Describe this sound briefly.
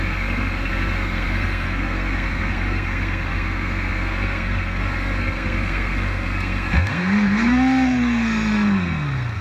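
Kawasaki ZX-6R 636's inline-four engine idling.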